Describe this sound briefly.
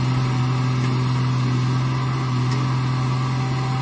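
Sumitomo hydraulic excavator's diesel engine running under digging load with a steady low drone.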